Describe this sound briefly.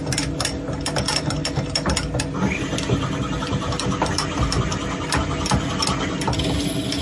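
Wood lathe running steadily while a 16 mm drill bit, fed from a Jacob's chuck in the tailstock, bores into the spinning Blackbutt blank, giving irregular crackling clicks as it cuts.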